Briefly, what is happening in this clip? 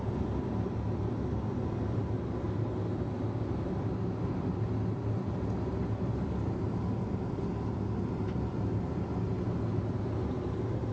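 Steady cabin noise of an Airbus A321 in cruise, heard inside its lavatory: a constant rush of airflow and engine noise with a low hum and a faint steady tone above it.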